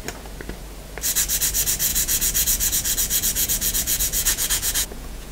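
Sanding stick rubbed quickly back and forth on a grey plastic model-kit part, in rapid even strokes. The strokes start a little over a second in and stop about five seconds in, after a few light clicks.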